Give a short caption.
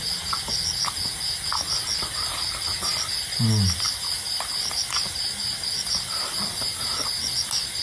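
Crickets chirping in a steady, fast, even pulse.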